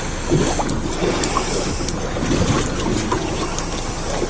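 Wind buffeting the microphone over a steady rush of sea and boat noise, with a few faint ticks.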